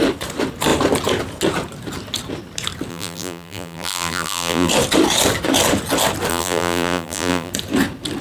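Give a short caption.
Two people biting into and chewing crisp papads: dense, irregular crunching and crackling.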